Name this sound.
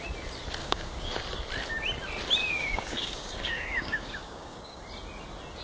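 bird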